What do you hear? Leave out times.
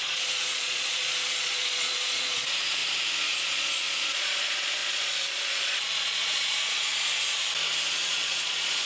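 Electric angle grinder spinning up and grinding a purpleheart wood axe-handle blank: a steady motor whine over a loud abrasive hiss.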